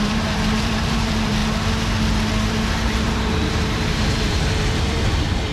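Forage harvester running under load while chopping corn for silage: a loud, steady drone of engine and machinery with constant pitched hums, one of which stops a little past halfway.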